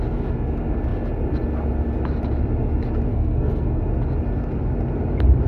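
Steady low rumble of a bus in motion, heard from inside, with a faint steady hum, a few light clicks and a louder knock about five seconds in.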